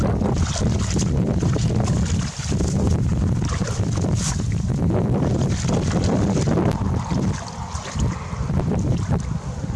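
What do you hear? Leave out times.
Wind buffeting the camera microphone: a loud, steady low rumble that runs through the whole stretch, with faint splashing and rustling above it.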